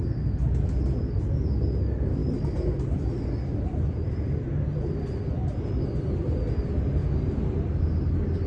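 Pigeons cooing, with short high chirps repeating about twice a second, over a steady low hum.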